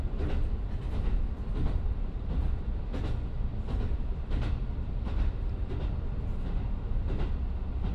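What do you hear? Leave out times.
Interior running noise of a JR Kyushu KiHa 125 diesel railcar with its DMF13HZ engine, cruising between stations: a steady low engine drone and rumble with frequent sharp clicks of the wheels over the track.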